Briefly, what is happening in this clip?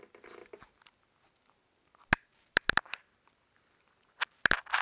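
Irregular sharp clicks and crackles, some in quick clusters of three or four, with brief rustle-like noise between them.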